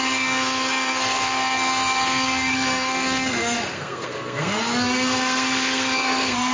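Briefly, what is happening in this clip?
Handheld leaf blower running at full speed with a steady whine.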